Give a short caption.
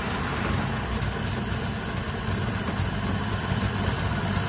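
Carbureted car engine idling steadily, set a little high, while its idle is being turned down by screwdriver adjustment. The low drone slowly grows louder over the stretch.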